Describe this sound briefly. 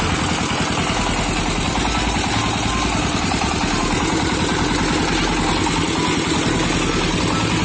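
Shallow-machine single-cylinder diesel engine running steadily, driving a mustard oil expeller.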